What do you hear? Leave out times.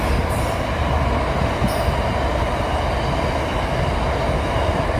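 A long freight train of double-stacked container wagons rolling past: a steady rumble of wheels on the rails, with short high-pitched wheel squeals now and then.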